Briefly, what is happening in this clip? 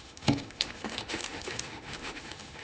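Knife cutting through a flaky, cream-filled fastelavnsbolle pastry: the crisp pastry layers crackle in many small irregular crunches.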